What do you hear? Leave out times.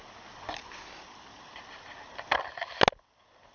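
Steady rush of water flowing through a beaver dam.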